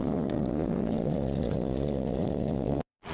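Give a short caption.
Wind buffeting an action camera's microphone while walking, a steady rumbling noise.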